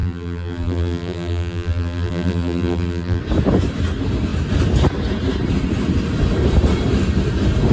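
A loaded coal train's freight cars rolling past a grade crossing: a loud, steady rumble of steel wheels on rail, broken by sharp clicks as the wheels pass over rail joints.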